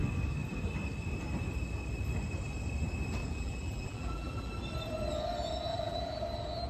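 New York City Subway trains rumbling on elevated tracks with their steel wheels squealing. A thin high squeal fades out about four seconds in. A louder squeal follows about five seconds in, with a mid tone and higher whines together, and stops near the end.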